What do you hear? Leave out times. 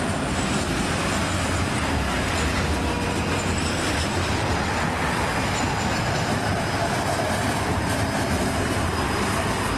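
Trams running on street track, with the running noise of their wheels on the rails and high, thin wheel squeal.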